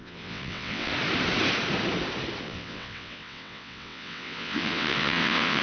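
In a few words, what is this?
sea waves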